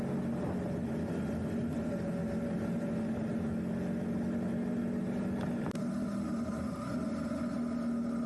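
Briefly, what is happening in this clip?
A vehicle engine running steadily: a constant drone whose pitch drifts slightly.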